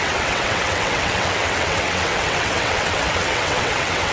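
A steady, even hiss of rushing noise with no distinct events.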